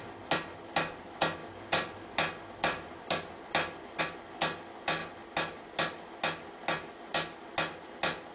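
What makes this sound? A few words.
hammer on anvil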